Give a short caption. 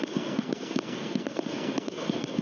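Wolff 'Massive Reload' firework battery, a 144-shot, 25 mm calibre compound cake, firing in rapid succession: a dense stream of launch thumps and bursting shells.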